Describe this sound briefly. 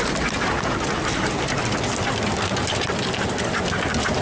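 A pack of dogs panting and milling about on a wooden deck, with many short, irregular clicks of claws on the boards.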